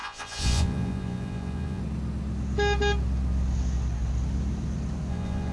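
Steady low rumble of a car driving, with two short horn toots about two and a half seconds in.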